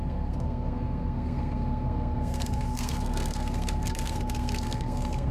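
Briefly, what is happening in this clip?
Cabin sound of a moving city transit vehicle.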